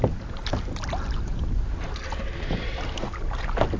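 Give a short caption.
Small waves lapping and slapping against a fishing kayak's hull, with scattered light knocks and clicks and a low, steady rumble of wind on the microphone.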